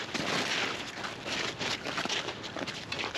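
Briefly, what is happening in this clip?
Footsteps crunching through slush and meltwater on lake ice: an irregular run of crackly crunches.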